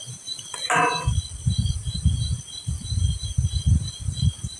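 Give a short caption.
Fishing rod being cast over the canal.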